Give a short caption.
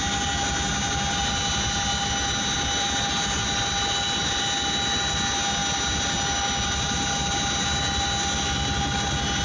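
CH-47 Chinook helicopter in flight, heard from inside the cabin at the open rear ramp: its twin turboshaft engines and tandem rotors give a steady whine of several high tones over a dense low rumble of rotor and wind.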